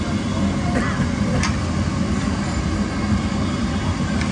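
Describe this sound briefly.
Green aloo bhujia deep-frying in a large kadhai of hot oil: steady bubbling and sizzling over a continuous low roar, with a few light clicks of the perforated ladle against the pan.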